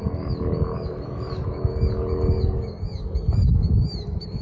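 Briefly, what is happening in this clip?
Sheep grazing dry grass.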